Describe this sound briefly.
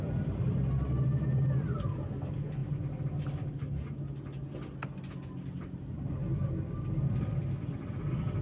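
Mercedes-Benz Conecto O345 G articulated city bus idling with a steady low diesel hum.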